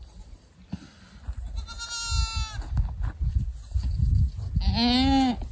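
Goat in labour bleating twice: a higher, fainter bleat about two seconds in and a louder, lower bleat near the end.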